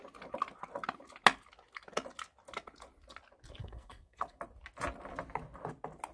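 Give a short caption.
A white Jindo dog eating scraps off a wooden deck: irregular crunching, licking and clicking, with its metal tie-out chain clinking against the boards.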